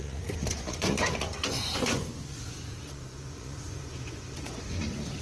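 Steady low hum of rooftop HVAC equipment running, with a few knocks and scrapes of handling metal panels and wiring between about a half and two seconds in.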